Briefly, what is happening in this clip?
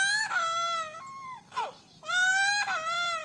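A young child crying.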